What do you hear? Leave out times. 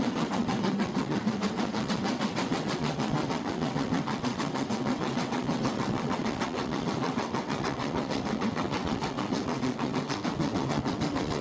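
Steam-hauled passenger train running at speed, heard from an open carriage window: a steady rumble and rattle of carriage wheels on the rails with rushing air.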